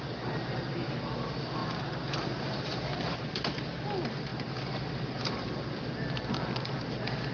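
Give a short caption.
Shrink-wrapped 24-packs of Powerade plastic bottles being handled, with plastic crinkling and knocks over a steady store hum.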